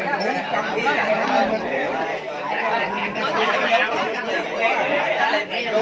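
A group of people talking at once around a table: overlapping conversation with no single clear speaker.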